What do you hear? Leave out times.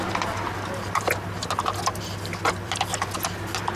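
A spoon scraping and tapping crème fraîche out of a plastic tub into a stainless steel bowl: a string of irregular light clicks and taps.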